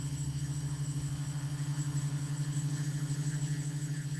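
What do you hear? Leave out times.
Quadcopter's electric motors and propellers whining steadily in flight, heard close up from the camera carried on the craft.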